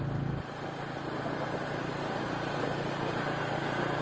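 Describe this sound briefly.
A small vehicle engine running steadily as the vehicle drives slowly over a gravel road, with tyre and gravel noise.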